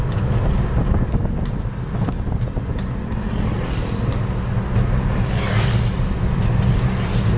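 Steady low rumble of a vehicle's engine and road noise heard from inside its cabin while driving, with a brief rise in hiss about six seconds in.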